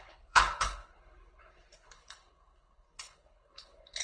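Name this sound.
water tap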